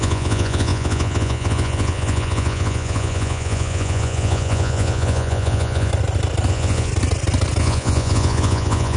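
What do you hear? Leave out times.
Turbocharged, carbureted Harley-Davidson Sportster 1200 air-cooled V-twin running, exhausting through the turbo's open, unmuffled downpipe. It runs steadily for most of the time.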